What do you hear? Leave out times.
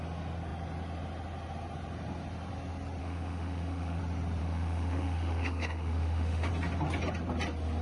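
Tata Hitachi crawler excavator's diesel engine running under load, a steady low drone, as the boom and bucket swing and the tracks shift, with a few metallic knocks.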